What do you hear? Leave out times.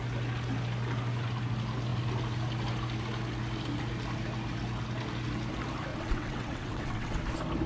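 Water running and splashing in live-seafood holding tanks.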